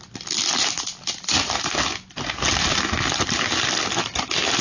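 Clear plastic film crinkling and crackling as it is peeled and torn off a planner box by hand, in stretches with a short pause just past two seconds in.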